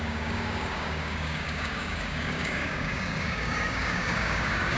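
A running motor's steady low hum, unbroken, over faint outdoor background noise.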